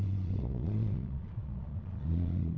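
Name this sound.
SUV engine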